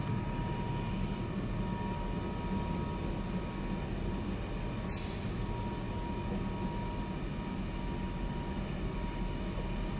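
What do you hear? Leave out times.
Cable-factory machinery, a 1250 cantilever twisting (stranding) machine line, running with a steady, dense mechanical whir and several held tones.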